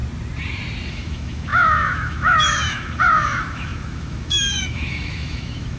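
A crow cawing three times in quick succession, each caw harsh and falling in pitch. A thinner, higher call sounds twice, once over the second caw and once about a second after the last.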